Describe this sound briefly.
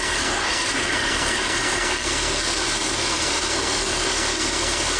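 LSWR T9 4-4-0 steam locomotive.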